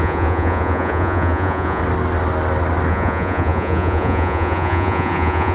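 A passenger ferry's engine running with a steady low hum, over the rushing water of the boat's wake.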